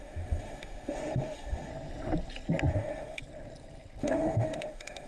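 Underwater sound picked up by a camera in a waterproof housing: muffled, uneven water noise that swells and fades, with low thumps and scattered sharp clicks.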